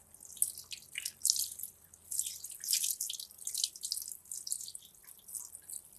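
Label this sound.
shower sprayer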